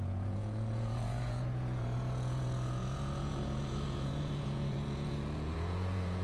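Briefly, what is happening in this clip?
A side-by-side UTV's engine running under varying throttle. Its pitch falls and climbs several times.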